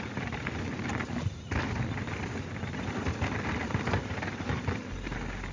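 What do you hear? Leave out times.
Small petrol engine of a vibrating plate compactor running, with rapid, chattering knocks, mixed with the rattle and rush of a mountain bike on the trail.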